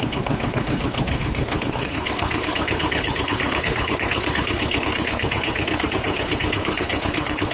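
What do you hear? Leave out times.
Kubota B5100E sub-compact tractor's diesel engine running steadily at idle.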